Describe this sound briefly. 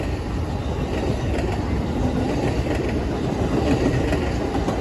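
Amtrak passenger train's cars passing at speed.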